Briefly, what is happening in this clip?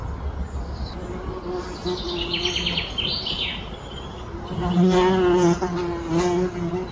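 A fly buzzing close by.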